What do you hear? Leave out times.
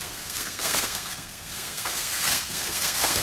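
Plastic packaging and bubble wrap rustling and crinkling in uneven bursts as they are pulled off and handled.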